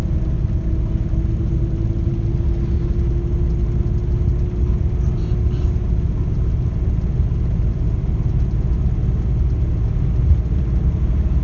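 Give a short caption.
Car interior road noise while driving: a steady low rumble of engine and tyres on the road.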